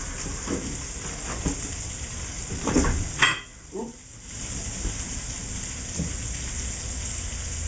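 Food sizzling as it fries in a pan, a steady hiss. About three seconds in comes a sharp click, after which the sizzle drops away for about a second before it returns.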